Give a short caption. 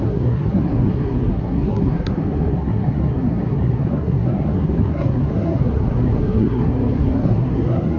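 Steady, loud low rush of engine and airflow noise inside a Boeing 737's cabin in flight.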